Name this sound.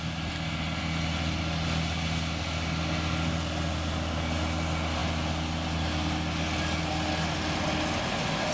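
tractor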